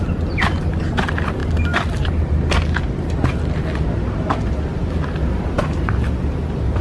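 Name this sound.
footsteps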